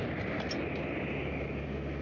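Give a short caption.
A towed howitzer firing a single round.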